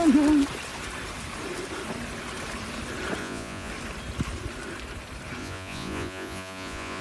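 A person's voice holds a long sung note that breaks off about half a second in. After that comes a steady, even outdoor rushing noise with faint distant voices.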